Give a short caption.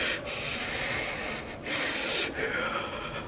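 A man breathing heavily through his open mouth close to the microphone, about a dozen quick, noisy breaths in a row.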